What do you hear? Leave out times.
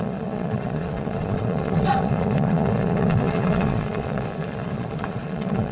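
Mountain bike descending a dirt and gravel trail at speed: steady tyre rumble and rattling of the bike.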